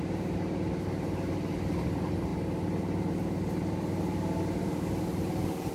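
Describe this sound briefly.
Two front-loading washing machines, an AEG Öko-Lavamat and a Whirlpool FSCR70420, spinning together: a steady motor and drum hum with a whine that rises in pitch as spin speed builds.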